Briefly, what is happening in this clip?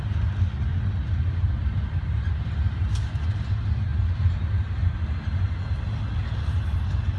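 Double-stack container train rolling past: a steady low rumble of steel wheels on the rails under the loaded well cars, slowly growing a little louder, with a few sharp clicks.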